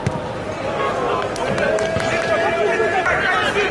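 A football is struck once with a sharp thud just after the start, then men shout across the pitch, with several short sharp knocks among the voices.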